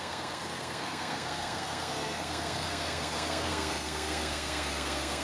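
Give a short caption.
Diesel engine of a Mitsubishi Colt Diesel light truck running under load as the truck passes close by on a rough gravel road.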